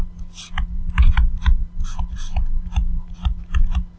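Stylus tapping and scraping on a tablet's touchscreen during handwriting: an irregular run of short clicks and scratches.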